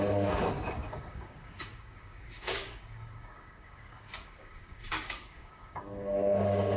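Hotpoint WM63P washing machine's drum motor humming as it tumbles the wash, then stopping about half a second in. The drum rests for several seconds, with a couple of sharp clicks, and the motor starts again near the end: the pause between tumbles in the wash cycle.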